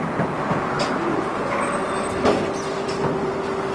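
Konstal 105Na tram rolling slowly, heard from inside: even running noise with a steady hum that comes in about one and a half seconds in and holds, and a few sharp knocks, the loudest about two and a half seconds in.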